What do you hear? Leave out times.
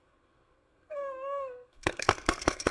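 A short wavering hum like a thinking 'hmm'.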